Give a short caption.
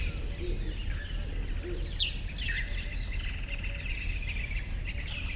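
Small songbirds chirping and trilling, several calls overlapping, with a couple of sharper, louder chirps, over steady low background noise.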